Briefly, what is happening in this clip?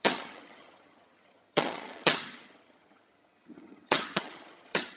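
Consumer firework cakes firing.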